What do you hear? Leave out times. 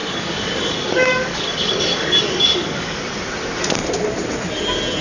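Several domestic pigeons cooing in a cage, the coos overlapping and repeating.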